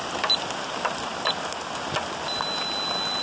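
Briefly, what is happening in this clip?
Steady rain falling, with raindrops ticking irregularly on hard surfaces close to the microphone.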